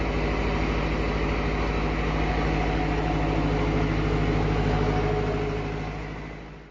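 Yanmar diesel engine of an open-frame generator set running steadily with an even low pulse, fading out about six and a half seconds in.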